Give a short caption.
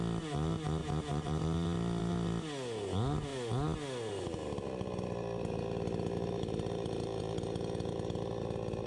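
iBell petrol two-stroke chainsaw revved with its chain running free: a few short throttle blips.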